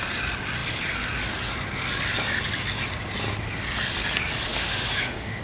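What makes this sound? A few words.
RC crawler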